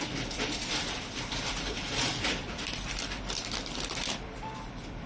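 Clear plastic packets holding bangles crinkling and rustling as they are handled, with irregular sharp clicks.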